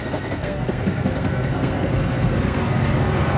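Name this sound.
commuter train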